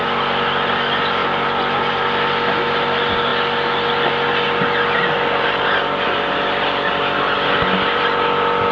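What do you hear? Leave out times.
A pack of 1/10-scale electric 2WD RC buggies racing on a dirt track: motors whining and tyres on dirt, with a steady electrical hum underneath.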